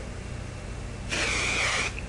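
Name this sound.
hairspray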